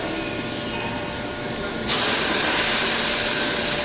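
Keihan electric train's underfloor equipment humming steadily, then about halfway through a sudden loud hiss of compressed air venting from the train's air system, fading slowly.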